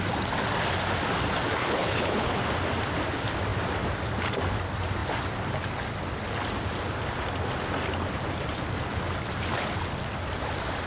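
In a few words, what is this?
waves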